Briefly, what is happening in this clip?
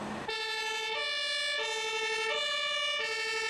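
German ambulance two-tone siren (Martinshorn).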